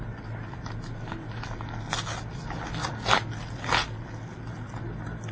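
A paper mailing envelope being torn open by hand: crinkling and short rips, the loudest a few quick tears from about two to four seconds in.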